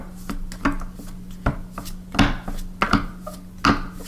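A deck of large oracle cards being shuffled by hand: a string of irregular, sharp card slaps and clicks, with a couple of louder ones about two and a half seconds and near four seconds in.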